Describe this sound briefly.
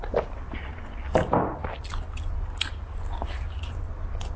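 Close-up chewing of a soft baked bun.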